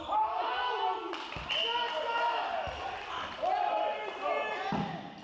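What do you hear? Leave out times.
Indoor volleyball rally: several sharp hits of hands and arms on the ball, with players' voices calling out over them, all ringing in a large sports hall.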